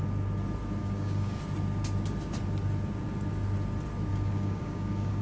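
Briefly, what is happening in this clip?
Steady low hum inside a first-class saloon of an East Coast Mark 4 carriage as the train moves off slowly.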